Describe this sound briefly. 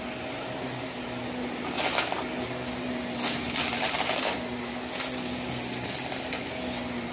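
Shark upright vacuum cleaner running steadily over carpet.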